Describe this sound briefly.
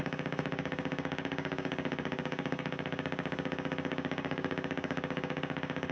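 Fishing boat's engine running steadily at idle.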